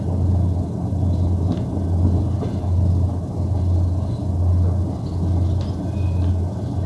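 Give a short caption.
Passenger train running, heard through an open carriage window: a steady low engine drone from the diesel locomotive hauling it, swelling and fading in a slow beat, over a rolling rumble.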